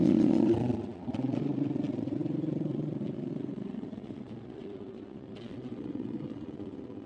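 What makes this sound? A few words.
vehicle engine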